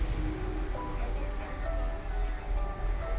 Funeral, Zoom H4n+ Soundman OKM II